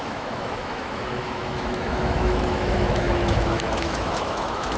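Steady road traffic from a busy main road, with vehicles rumbling past. One passing vehicle holds a steady hum for a few seconds in the middle.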